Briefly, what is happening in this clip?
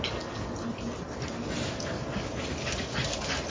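Dogs running about in snow.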